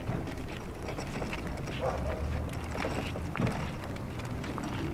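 Hard plastic wheels of a Little Tikes princess carriage ride-on toy rolling over a concrete sidewalk as it is pulled along: a steady low rumble with scattered clicks and knocks.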